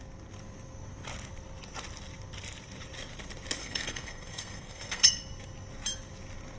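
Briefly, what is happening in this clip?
Small clear plastic zip-lock bags of lock hardware crinkling in the hands, with scattered light clicks of the small metal parts inside.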